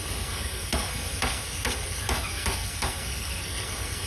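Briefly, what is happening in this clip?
Potato chips sizzling steadily in a large iron kadai of hot oil. A metal skimmer stirs and lifts them, knocking sharply against the pan about a dozen times.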